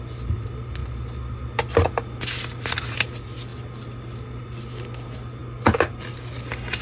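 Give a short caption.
Paper leaflets and card sheets being handled: rustling and sliding paper with several sharp taps and clicks scattered throughout, over a steady low hum.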